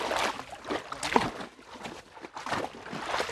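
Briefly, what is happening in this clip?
Muddy water splashing and sloshing in irregular bursts as people wade chest-deep and beat the surface to drive fish toward a net.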